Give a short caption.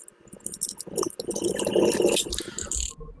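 Powdered sugar being measured into a bowl: small clicks and taps of a measuring cup and utensils.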